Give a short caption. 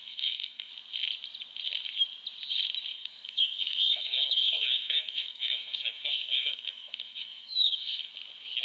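Small birds chirping and calling in dry scrub: a busy, high-pitched chorus of short chirps and quick pitch glides.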